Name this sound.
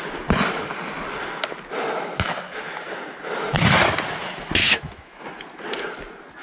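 shotgun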